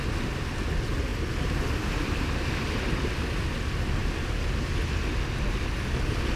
late aftrenoon sea, Novigrad - while reading, silently
Novigrad, Croatia, 16 July 2014